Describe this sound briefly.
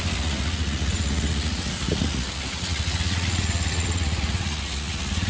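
Auto-rickshaw's small engine running as it drives through traffic, heard from inside the open cabin, its level dipping and rising several times.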